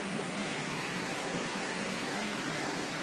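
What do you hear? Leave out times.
Waterfall: a steady, dense rush of falling water with no break.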